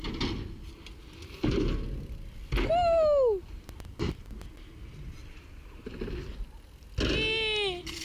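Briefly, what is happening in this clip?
BMX bike riding on skate-park ramps and concrete, with scattered sharp knocks and clatters from the wheels and landings under steady wind on the microphone. A voice gives several drawn-out high-pitched shouts that rise and fall in pitch.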